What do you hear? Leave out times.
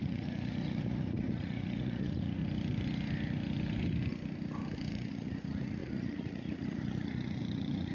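A steady low motor hum with a constant hiss of traffic or machinery, and a few soft knocks.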